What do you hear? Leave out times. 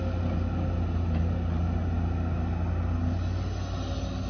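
Excavator's diesel engine running steadily at work.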